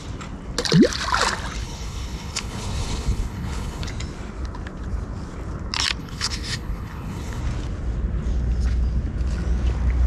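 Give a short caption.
Irregular clicks, scrapes and crunching handling noises close to the microphone.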